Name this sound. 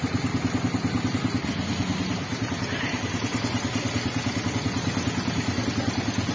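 motorcycle engine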